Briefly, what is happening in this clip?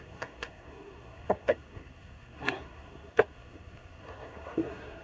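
Spoon tapping and scraping against a plate of rice: scattered light clicks.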